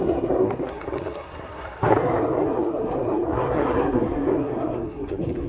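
Wind buffeting the microphone over the rumble of a moving vehicle, a rough, fluttering noise that jumps suddenly louder about one and a half seconds in.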